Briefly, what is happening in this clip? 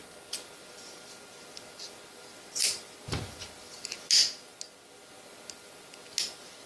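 A handful of sharp clicks and snips.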